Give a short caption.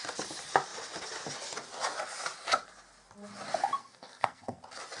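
Scored cardstock being folded and creased by hand along its score lines: irregular sharp paper crackles and clicks with rustling as the sheet is handled on the mat.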